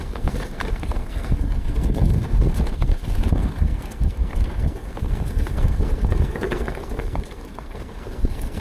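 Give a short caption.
A ProPain Ekano 2 full-suspension mountain bike clattering down a rocky trail: tyres rolling over rock and dirt with a steady rumble and constant knocks and rattles from the frame, chain and suspension.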